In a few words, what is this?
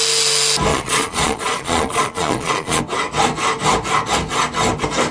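power tools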